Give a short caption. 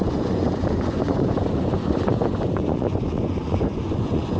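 A bus running along the road: a steady low rumble.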